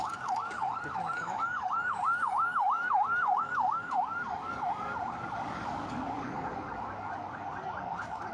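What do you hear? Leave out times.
Police patrol vehicle siren on a fast yelp.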